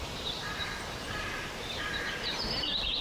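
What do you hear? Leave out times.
Small birds chirping and singing on and off, with two stretches of low wind rumble on the microphone.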